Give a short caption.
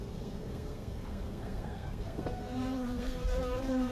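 Honeybees buzzing at the hive.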